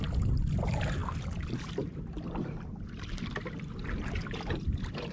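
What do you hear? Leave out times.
Seawater lapping and splashing around a small outrigger boat as crab lift nets are worked, over a steady low wind rumble on the microphone.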